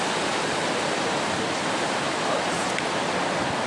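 Steady, even rushing noise with a single short click about three seconds in.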